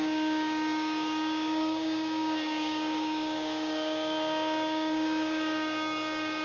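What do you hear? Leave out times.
Router spinning in a Festool CMS router table, a steady high whine, while a cherry workpiece taped to an MDF template is fed past a bearing-guided trim bit. The cut adds a rougher shaving sound that rises and dips as the wood is trimmed flush to the template.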